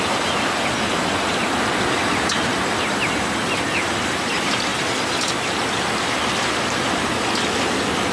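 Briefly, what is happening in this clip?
Steady outdoor hiss of a still dawn anchorage.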